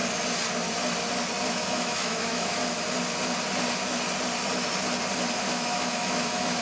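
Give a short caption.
Petrol-engine-driven grass chopper running at speed and shredding stalks, a steady whirring with a constant chopping hiss. The engine note sags briefly and recovers several times as bundles of stalks are fed in and load the blades.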